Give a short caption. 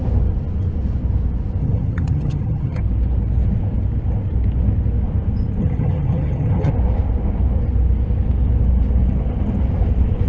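Running noise heard inside a passenger car of the Hakutaka limited express electric train, cruising at steady speed: a constant low rumble of wheels on rail, with a few faint clicks.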